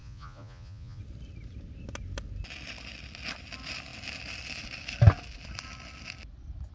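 A steady hiss starts about two seconds in and cuts off abruptly near the end. During it, a loud thud about five seconds in as a large metal tray of marinated chicken is set down on a steel pot. Faint scattered clicks come before the hiss.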